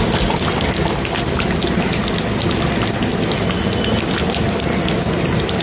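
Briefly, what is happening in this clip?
Spicy onion-tomato fish gravy simmering in a kadai: a faint, steady bubbling with many fine pops.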